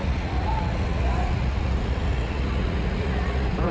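A motorcycle riding slowly through city traffic: a steady low engine and road rumble with the surrounding traffic noise.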